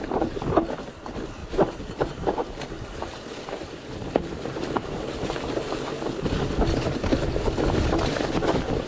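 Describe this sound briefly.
Fat bike riding over rocky, leaf-covered single track.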